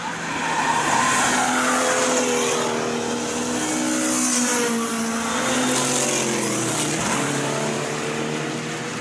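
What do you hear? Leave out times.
GT and touring race cars driving past in groups, engine notes overlapping, their pitch rising and falling and stepping with gear changes as one pass follows another.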